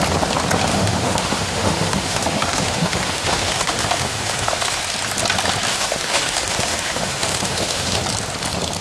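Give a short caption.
The tail of a big explosion dies away.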